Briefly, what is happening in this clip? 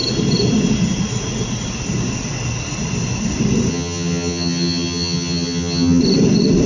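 Night-time crickets and other insects.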